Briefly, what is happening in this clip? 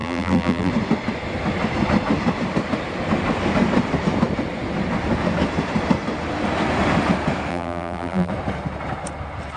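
A GT26CU-2 diesel-electric locomotive hauling a long passenger train passes close by.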